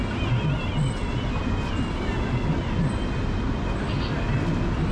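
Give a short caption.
Busy city street ambience: a steady hum of traffic and passers-by.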